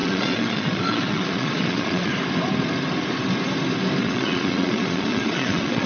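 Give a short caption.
An engine idling steadily with an even, unbroken hum.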